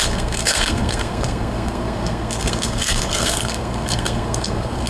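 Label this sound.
plastic wrapper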